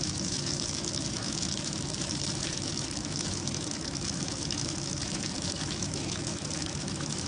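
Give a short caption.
Panch phoron and dried red chillies sizzling in hot mustard oil in a stainless steel pan.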